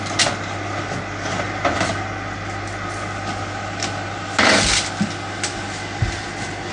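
A metal baking tray of cookies being slid out of an oven and carried off, with light clicks and scrapes and one loud clatter about four seconds in, over a steady low hum.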